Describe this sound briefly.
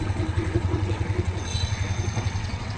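Yamaha Fazer 150's single-cylinder engine idling with a steady low pulsing beat.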